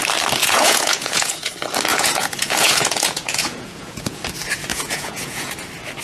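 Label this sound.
foil wrapper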